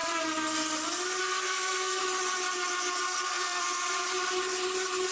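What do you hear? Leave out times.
X-Carve CNC router spindle with an up-spiral bit running and surfacing oak end grain.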